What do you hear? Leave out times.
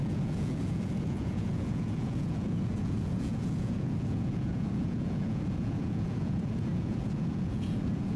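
Steady low rumble of a Boeing 777-200ER cabin in flight, the engine and airflow noise heard from an economy seat.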